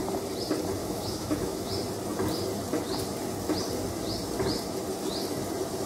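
Sugar syrup at a rolling boil in an aluminium pan, with faint bubbling and a few soft plops as chhena balls are slipped in. A bird chirps repeatedly in the background, a short rising chirp about every two-thirds of a second.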